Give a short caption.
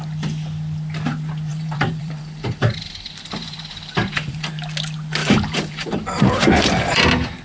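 A largemouth bass being fought to the boat and landed by hand: scattered knocks and thumps on the boat.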